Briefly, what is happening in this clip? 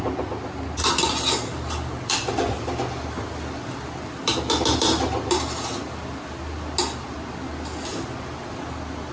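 Metal spoon clinking and scraping against a metal cooking pot, in irregular strokes with a few quick runs of clinks, as food is stirred or dished out.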